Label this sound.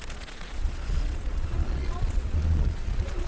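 wind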